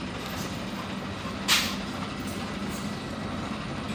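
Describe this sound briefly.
PAZ 320414 bus heard from inside the cabin while under way: the engine runs steadily under road and body noise.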